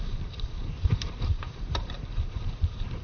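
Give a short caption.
Mountain bike riding down a wet dirt trail: a steady rumble and rattle of tyres and bike over the rough ground.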